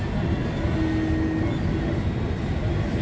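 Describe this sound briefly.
Forward mobile-skin cutting plotter running as it cuts a membrane sheet: its motors whir steadily while the cutting head moves, with a faint low whine that starts and stops several times.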